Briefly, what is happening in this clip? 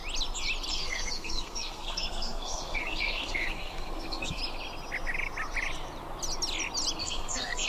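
Songbirds chirping and singing in repeated bursts over a steady rustling background noise.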